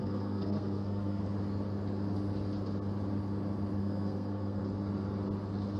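Steady low electrical hum, a constant drone with a faint hiss above it.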